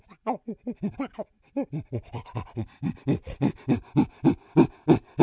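Chimpanzee giving a rapid, rhythmic series of panting calls, about five a second, growing louder from about one and a half seconds in.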